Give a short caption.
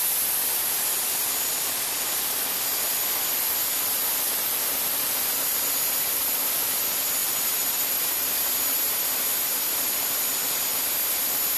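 Turbomeca Astazou 3N2 gas turbine running steadily on a test bench: a loud, even rush with a high whine on top.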